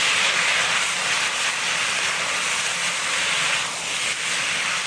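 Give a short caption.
Short noodles and vegetables sizzling in a nonstick wok as they are stir-fried and tossed with a silicone spatula: a steady hiss with a few light knocks of the spatula.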